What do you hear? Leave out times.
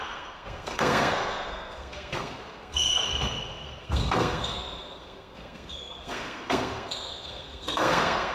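Squash ball being hit back and forth in a rally.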